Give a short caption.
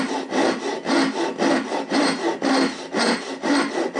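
Double-edged Japanese pull saw crosscutting a block of softwood clamped in a vise.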